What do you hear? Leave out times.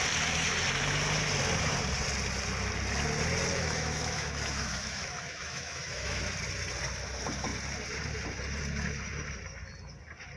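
Lada Niva's four-cylinder engine revving up and down as the 4x4 drives through mud, with the Toyo Open Country A/T III tyres churning and splashing through puddles.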